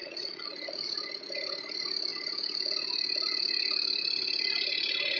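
Many small two-stroke moped engines running together, a buzzy, rattling din that gets louder over the first few seconds and then holds steady.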